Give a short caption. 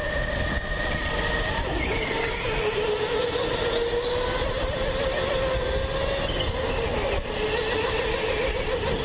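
Electric go-kart motor whining under way.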